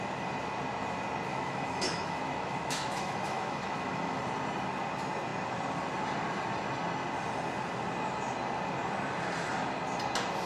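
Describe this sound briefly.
A glassblowing hot shop's gas burners and blowers running with a steady rushing noise and a faint high whistle.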